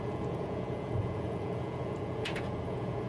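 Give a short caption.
Spoon stirring thick bean chili in a crock pot, wet squelching, with a few sharp clicks over a steady background hum.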